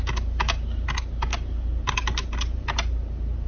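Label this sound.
calculator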